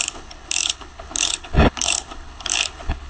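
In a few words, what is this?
ratchet wrench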